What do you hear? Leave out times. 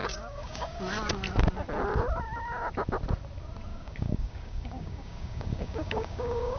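Hens clucking and giving short calls as they crowd and feed from a small bowl.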